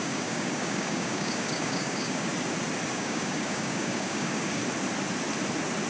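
Steady rushing noise, like flowing water or wind, with four quick high chirps about a second in.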